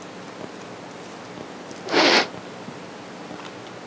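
A single short sniff, about two seconds in, against quiet room tone.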